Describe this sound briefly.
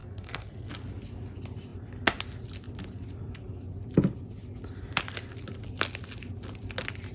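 Blocks of blue-dyed CAP gym chalk being crushed and crumbled by hand.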